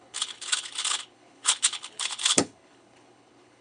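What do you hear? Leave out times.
QiYi Valk 3 speedcube being turned fast.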